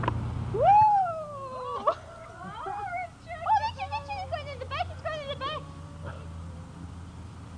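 A series of high, wavering cries: one long cry that rises and then slowly falls, then several shorter bending ones, over a steady low tape hum.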